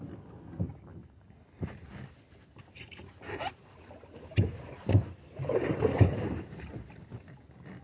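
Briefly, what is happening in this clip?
Irregular knocks and thumps against a small plastic boat's hull, with a couple of longer rustling swishes.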